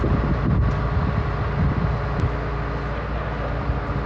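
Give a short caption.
Scania V8 diesel truck engine running steadily with a held, multi-toned hum, driving the hydraulics of its truck-mounted knuckle-boom crane as the boom unfolds and extends.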